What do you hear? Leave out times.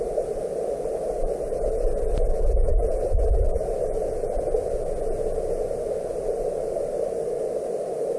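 Muffled, steady rush of flowing stream water, heard through an underwater camera housing.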